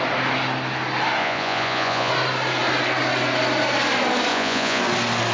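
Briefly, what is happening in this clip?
Four turboprop engines of a Lockheed Martin C-130J Hercules with six-bladed propellers, droning as the aircraft flies low overhead.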